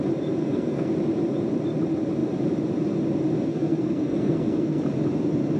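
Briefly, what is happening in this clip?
Cabin noise of a Boeing 777-200's Pratt & Whitney PW4000-series engines at takeoff thrust during liftoff and climb-out, heard from inside the cabin behind the wing: a steady, loud roar with faint high whining tones above it.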